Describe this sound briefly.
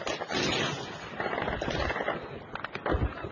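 Machine-gun fire from a mobile air-defence team shooting at a drone in the night sky, the shots coming in rapid strings with short breaks.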